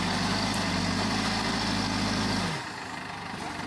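Backhoe loader's diesel engine working hard and steady at high revs while the front bucket pushes into a soil pile. About two-thirds of the way through, the revs fall away and it settles to a lower, quieter note.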